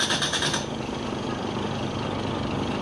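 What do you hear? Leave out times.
Wood lathe running with a large wooden blank spinning, and a hand-held turning tool cutting into the spinning wood with a rough, hissing scrape.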